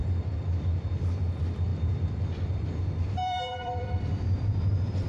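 Pakistan Railways diesel-electric locomotive drawing a passenger train into the station, its engine a steady low rumble, with one short horn blast of under a second about three and a half seconds in.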